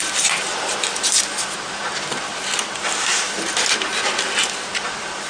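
Onions being handled and set into a plastic tray: faint, scattered crackles and ticks of dry, papery onion skins, with light knocks as the bulbs are put down.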